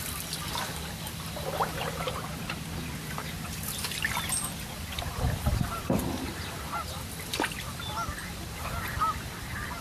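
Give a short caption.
Many short bird calls, faint and repeated over a steady background hiss, with a few sharp knocks.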